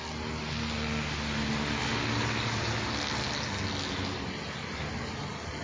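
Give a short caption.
A siren in a fast yelp.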